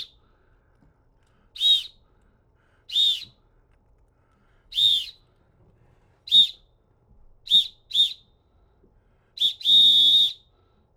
Sound effects > Objects / House appliances
A fox 40 whistle blowing.